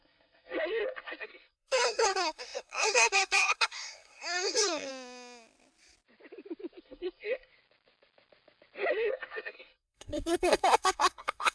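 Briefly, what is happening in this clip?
A baby laughing in bursts.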